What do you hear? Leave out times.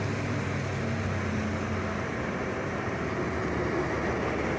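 Diesel engines of heavy lorries running on a hairpin-bend mountain road.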